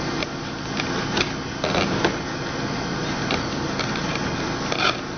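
Handling of a cardboard toy box: scattered light clicks and rustles over a steady background hiss, the sharpest about five seconds in.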